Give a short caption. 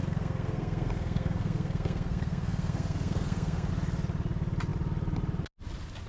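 Small motorbike running as it is ridden slowly, with a heavy low rumble of wind on the microphone.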